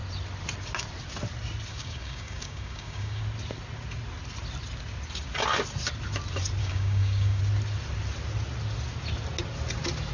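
Gloved hands working inside an engine bay, fitting a thermostat into its housing: scattered light clicks and a louder short rustle about five and a half seconds in, over a low steady hum.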